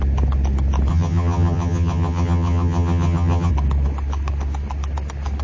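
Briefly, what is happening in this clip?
A gaited horse's hoofbeats clip-clopping in a quick, even rhythm on asphalt, over the steady low hum of a side-by-side utility vehicle's engine running alongside.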